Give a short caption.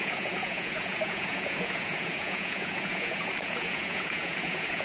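Shallow stream running steadily over rock, with scattered splashes and knocks as hands wash raw meat in the water.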